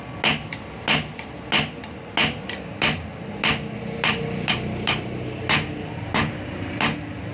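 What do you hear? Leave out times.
Hand hammer forging a red-hot knife blade on a steel block anvil.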